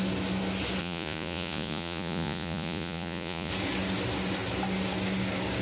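Oil and butter heating together in a kadhai, sizzling softly and steadily as the butter melts and foams. A steady low hum runs underneath.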